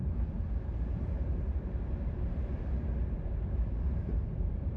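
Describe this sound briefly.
Steady wind rushing over the microphone of a camera on a moving bicycle, mixed with road noise.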